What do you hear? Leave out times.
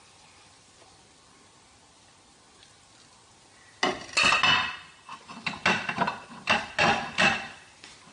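Ceramic plates and cups clinking and clattering against each other in a kitchen sink as they are washed by hand.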